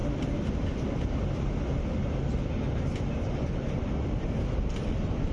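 A 1914 tramcar running along its track, heard from inside its wooden driver's cab: a steady rumble of wheels on the rails with scattered clicks and rattles.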